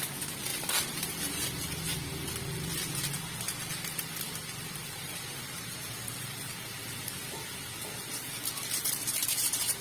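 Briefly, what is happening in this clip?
Chicken pieces sizzling in a pan while seasoning is shaken over them.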